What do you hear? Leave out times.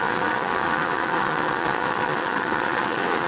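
Steady, unchanging whir of an electric motor on a screen-printing press, the kind of blower that draws the vacuum bed holding the sheet down.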